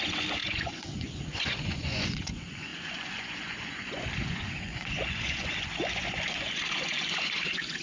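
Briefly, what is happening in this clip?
Water sloshing and trickling around a small fishing boat, with scattered sharp knocks and clicks.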